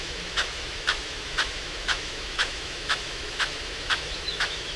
Croome Dale Ln, Malton, UK - field irrigation system ...
field irrigation system ... parabolic ... a Bauer SR 140 ultra sprinkler to Bauer Rainstart E irrigation unit ... what fun ...